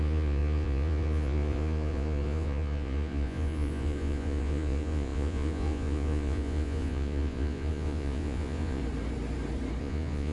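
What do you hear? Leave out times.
Diesel engine of a pick-and-carry mobile crane running, heard from inside the cab.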